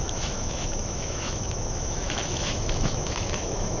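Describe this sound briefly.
Footsteps crunching through dry leaf litter on the forest floor, with scattered sharp twig and leaf snaps, over a steady high-pitched insect drone.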